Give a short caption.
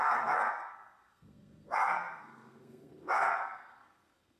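Small dog barking.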